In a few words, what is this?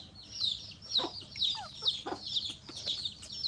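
chick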